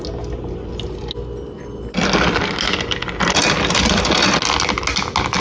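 Ice cubes clattering and clinking against a glass pitcher as a drink is stirred with a spoon, a dense run of quick clicks starting about one and a half seconds in.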